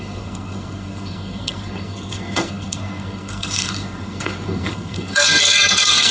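Hands mixing rice and curry on stainless-steel plates: scattered soft clicks and squelches over a faint steady hum. Near the end a loud noisy rush lasts about a second.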